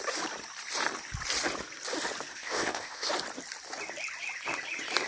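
Footsteps through grass and damp ground beside a small creek at a walking pace: soft thuds and rustles about every half second.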